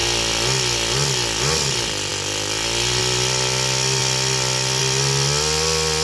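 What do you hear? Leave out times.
Toyan FS-S100A single-cylinder four-stroke nitro engine running, revved by remote throttle in repeated short blips, idling steadily between them.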